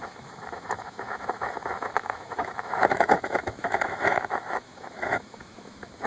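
Scattered scraping, scratching and small crackling taps, as the phone on its pole brushes against roots and soil inside a hole; the taps bunch up about halfway through and again near the end.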